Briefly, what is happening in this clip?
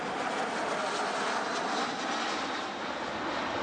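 Jet engine noise from a Boeing 737 flying a banked turn overhead: a steady, loud rushing roar.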